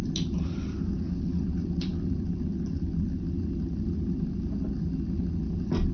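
Steady low rumble of a cruise ship cabin, with a few faint clicks and one sharp knock near the end as a soda can is set down on the tray.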